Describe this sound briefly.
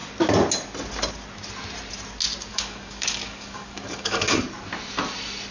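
Brass clock-case parts (pillars, plates and small finials) clinking and knocking as they are unscrewed, handled and set down on the workbench: scattered small metallic clicks and taps.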